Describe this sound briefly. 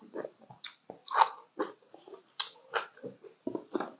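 A person chewing a mouthful of Isan sausage and raw vegetables.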